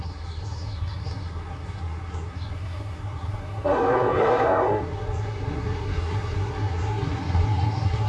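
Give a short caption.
Diesel locomotives of a CSX intermodal freight train approaching: a low engine rumble that grows steadily louder.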